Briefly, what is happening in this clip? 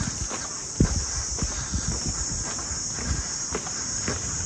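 Footsteps of a person walking on an asphalt lane, an irregular run of soft low thumps.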